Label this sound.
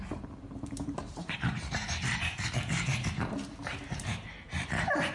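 dog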